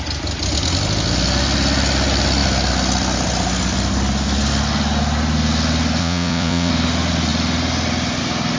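Air-cooled flat-four engine of a classic Volkswagen Beetle running as the car drives off down the street. It gets louder about half a second in as it pulls away, then holds steady.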